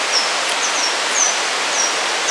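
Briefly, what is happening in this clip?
Mountain forest ambience.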